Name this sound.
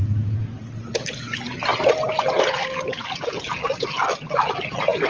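water splashing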